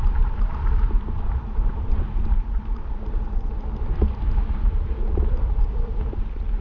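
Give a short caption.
Wind buffeting a helmet-mounted camera microphone as a snowboarder rides downhill, a steady low rumble rising and falling, with the board hissing over the snow and a few short knocks.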